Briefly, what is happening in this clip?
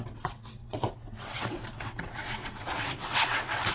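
Cardboard trading-card hobby box being opened by hand: cardboard and its printed insert sliding and rubbing against each other, with scattered short taps and scrapes.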